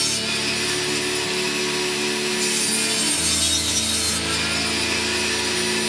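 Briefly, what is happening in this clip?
Table saw running and ripping a thin strip off a wooden board, the blade cutting steadily through the wood.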